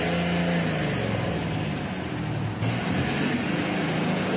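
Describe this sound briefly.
Road vehicle engine running with traffic and road noise, its pitch shifting slightly.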